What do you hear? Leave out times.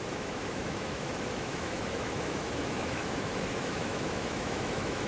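Steady rush of fast-flowing river water, an even noise that holds constant throughout.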